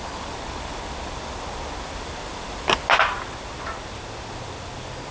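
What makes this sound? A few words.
slingshot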